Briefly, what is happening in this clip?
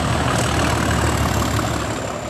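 British Rail Class 37 diesel locomotive 37418 at full power, its English Electric V12 engine thrashing hard, with the high whistle of its turbocharger over the top.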